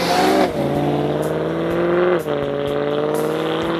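Supercharged BMW E92 M3's V8 pulling hard under acceleration, climbing in pitch, then dropping sharply about half a second in as it shifts up a gear. It pulls on steadily, with another upshift about two and a half seconds in and a brief dip near the end.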